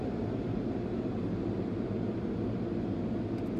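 Automatic car wash machinery running with a steady low roar, heard from inside the car.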